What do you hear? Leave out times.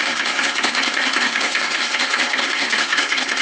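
Retrol VE-01 crossbeam flame-licker vacuum engine running on its first start, fired by a methylated-spirits flame, with a fast, even mechanical clatter from its valve gear and beam linkage. The clatter starts suddenly as the engine catches.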